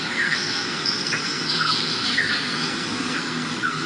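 Birds chirping in short falling chirps about once a second, over a steady high buzz of insects.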